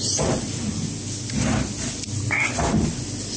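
A person chewing and eating fried hairy tofu close to the microphone: irregular short mouth noises spaced a second or so apart.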